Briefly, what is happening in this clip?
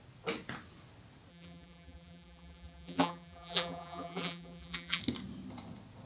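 Small clicks, taps and rustles of tools and materials being handled on a fly-tying bench.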